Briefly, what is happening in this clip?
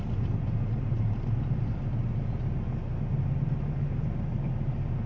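Steady low hum of idling engines in a slow traffic jam, heard from inside a car's cabin.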